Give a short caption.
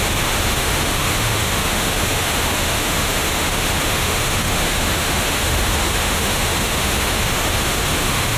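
Steady rush and splash of water from small rock waterfalls cascading into a pool.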